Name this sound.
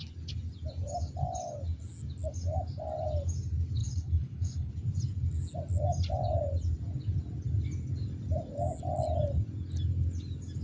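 dove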